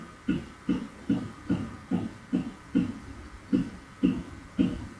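A steady rhythm of short, dull knocks, a little over two a second.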